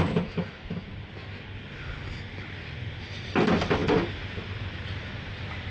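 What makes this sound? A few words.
knock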